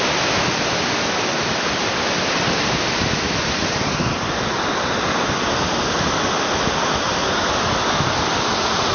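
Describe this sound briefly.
Ocean surf washing up a sandy beach, a steady rush of noise.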